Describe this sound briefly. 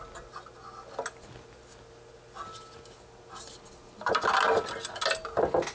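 Light clicks and handling of small parts.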